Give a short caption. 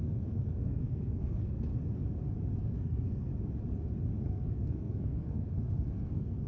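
Steady low rumble inside the cabin of an Airbus A330-900neo in the climb after takeoff: its Rolls-Royce Trent 7000 engines and airflow over the fuselage.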